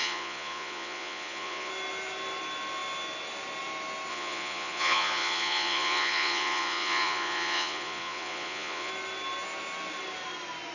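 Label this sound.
thickness planer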